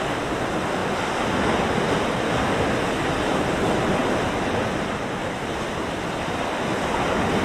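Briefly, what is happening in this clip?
Mediterranean surf breaking and washing up a beach.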